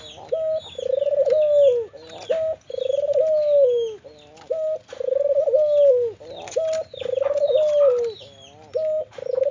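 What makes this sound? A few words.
dove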